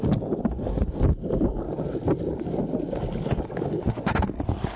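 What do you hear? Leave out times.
Wind buffeting and handling knocks on a camera microphone carried in a whitewater raft, over the rush of river rapids.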